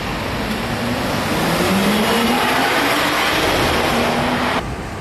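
Night street traffic: a vehicle drives through the intersection, its engine note rising slowly as the noise swells and then fades. The sound cuts off suddenly near the end.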